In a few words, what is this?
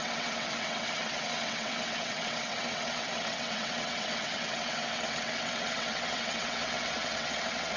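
radial engine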